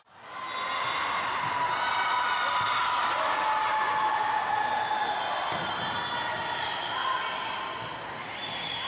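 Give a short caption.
An indoor volleyball match in a large gym: the ball is struck and hits the court, with players' and spectators' voices over the top.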